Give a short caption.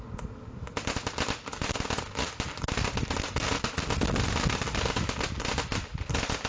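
Ground fireworks going off.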